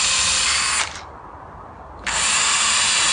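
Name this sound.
cordless drill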